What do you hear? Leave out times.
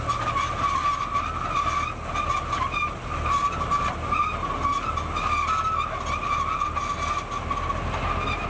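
Komatsu GD625A motor grader working.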